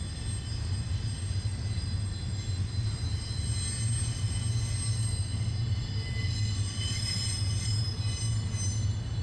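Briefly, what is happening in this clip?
Double-stack intermodal well cars rolling through a sharp curve, with their wheels squealing against the rail in several high, steady tones that shift and overlap, over a continuous low rumble of the wheels on the track.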